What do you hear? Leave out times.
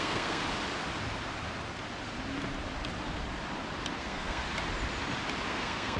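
Steady wash of sea surf breaking on a rocky, pebbly shore.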